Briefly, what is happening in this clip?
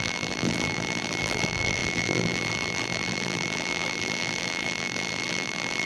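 Plastic injection molding machine running through a molding cycle with a 12-cavity spoon mold: a steady machine hum and hiss with a thin high whine throughout, broken by a few short clunks and clicks as the mold clamps and the machine works.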